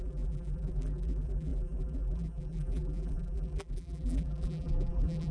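Low engine and road rumble heard from inside a moving vehicle, with scattered light clicks or rattles through the middle and one sharp click about three and a half seconds in. The rumble grows louder near the end.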